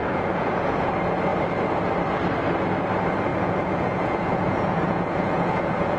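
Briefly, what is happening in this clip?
Museum locomotive turntable turning with a steam locomotive aboard: a steady, even rumbling noise with a faint high tone running through it.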